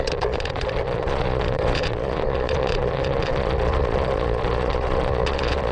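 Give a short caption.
Steady wind rush and rolling noise from a bicycle in motion, picked up by a GoPro Hero 4 action camera's microphone, with a low rumble and an even hum throughout.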